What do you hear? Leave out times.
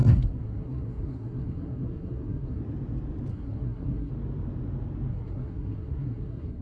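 Steady low road and engine rumble heard from inside a moving car's cabin.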